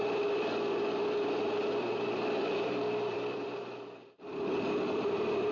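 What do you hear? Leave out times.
Tiger tank engine sound running steadily with an even, unchanging note.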